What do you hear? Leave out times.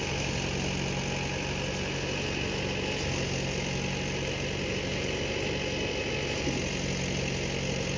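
Tractor-powered thresher running steadily while its blower throws straw through the chute onto a trolley: a constant engine drone with a steady higher whine.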